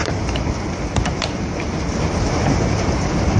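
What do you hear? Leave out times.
Steady rain hiss with a few sharp taps scattered through it.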